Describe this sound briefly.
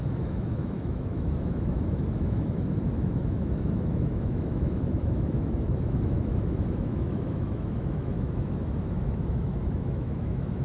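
Steady low rumble of breaking ocean surf mixed with wind buffeting the microphone, swelling and easing slowly.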